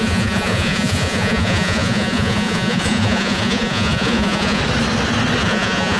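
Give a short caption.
Florida East Coast Railway intermodal freight train rolling past close by: a steady, loud noise of steel wheels running on the rails under container and trailer cars.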